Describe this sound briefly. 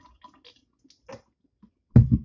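Kitchen faucet's pull-down sprayer running as hair is rinsed under it, water splashing into the stainless steel sink.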